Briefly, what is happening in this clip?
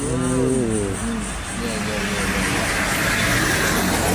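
A motor vehicle passing on the road.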